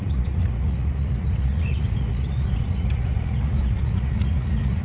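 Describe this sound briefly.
Birds calling outdoors.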